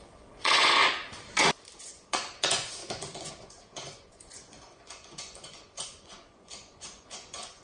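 Small metal-on-metal clicks and taps of a wrench and hand tools working bolts on a steel tube frame. There is a brief louder clatter about half a second in and a sharp knock about one and a half seconds in, then scattered light ticks.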